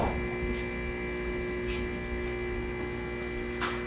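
Espresso machine's pump humming steadily while a shot of espresso runs. A sharp knock comes just after the start and a softer one near the end.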